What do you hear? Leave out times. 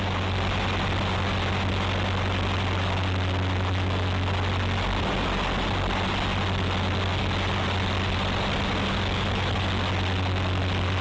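Align T-Rex 450 electric RC helicopter heard from its onboard camera: a loud, steady drone of the rotor and motor with a constant low hum.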